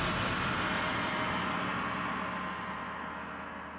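A dramatic whooshing noise swell from a TV serial's soundtrack, over a low steady drone, loudest at the start and fading away gradually.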